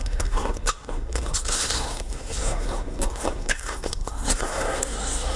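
Close-up crunching of crisp fried chicken being bitten and chewed, many sharp crunches in an irregular run.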